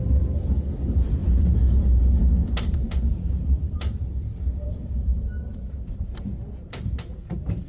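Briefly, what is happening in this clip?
Vintage tram running on its rails: a steady low rumble from the wheels and motors, with scattered clicks and knocks.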